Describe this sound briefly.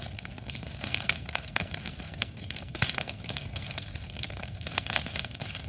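Wood bonfire of planks and brushwood burning well, a steady dense crackle of many sharp snaps from the burning wood.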